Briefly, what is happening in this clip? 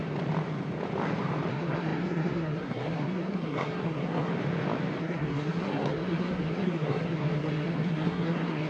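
A grid of KTM 690 Duke race bikes, their single-cylinder engines idling and blipped together in a steady drone that slowly grows louder.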